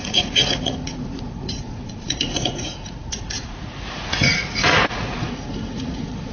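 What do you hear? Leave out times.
Fork and knife clinking and scraping on a plate while cutting a fried onion ring, in scattered short bursts with the loudest clink late on.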